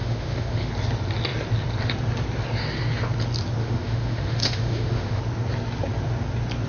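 Close-up chewing and mouth sounds of a person eating a soft catfish sandwich, with scattered small wet clicks, the sharpest about four and a half seconds in, over a steady low hum.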